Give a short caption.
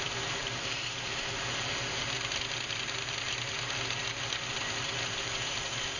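Handheld vacuum cleaner running with its nozzle on the intake of a Lego three-cylinder vacuum engine, the suction driving the engine's plastic pistons and valves in a fast, steady rattle under the vacuum's whir.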